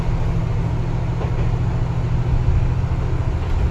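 Engine of a Tarumi Railway diesel railcar running, heard from inside the car as a steady low rumble.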